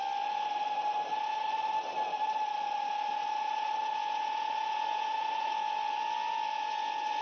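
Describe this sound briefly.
FPV quadcopter's brushless motors and propellers whining at a steady high pitch, heard from the drone's onboard camera, over a steady hiss.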